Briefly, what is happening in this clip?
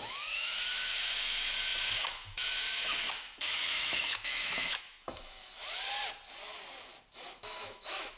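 Cordless drill run in several bursts, its motor whining up to speed each time as it drills the plastic wall of a hard case, with clicks and knocks of handling in between.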